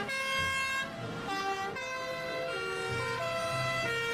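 Two-tone sirens of several fire engines passing in a convoy, each alternating between two pitches and sounding out of step with the others, so the tones overlap.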